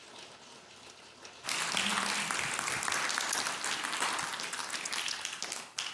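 A small congregation applauding. It starts about one and a half seconds in and thins out near the end.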